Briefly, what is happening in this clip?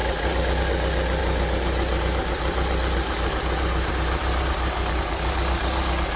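1985 Volkswagen Vanagon Westfalia's water-cooled 1.9-litre flat-four 'wasserboxer' engine idling smoothly.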